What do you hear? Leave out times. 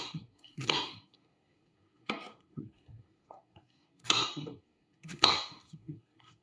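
Kitchen knife slicing peeled plantain into rounds on a wooden cutting board: a sharp knock each time the blade goes through and hits the board.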